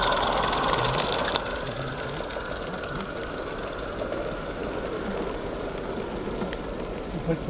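Small live-steam garden-railway locomotive passing close: rapid exhaust chuffing and steam hiss, loudest in the first second and a half, then quieter and steady as the train runs away.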